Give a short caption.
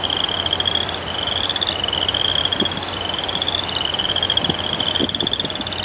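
A chorus of frogs calling.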